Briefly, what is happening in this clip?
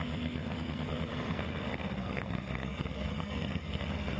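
Model aircraft's motor and propeller running steadily, heard from the onboard camera.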